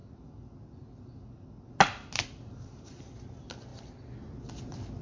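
Two sharp clicks about half a second apart, then a few faint ticks, from trading cards being handled and tapped.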